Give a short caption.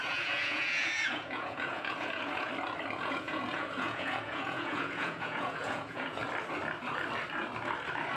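Young pig squealing loudly and repeatedly in distress as it is lifted and carried in a man's arms.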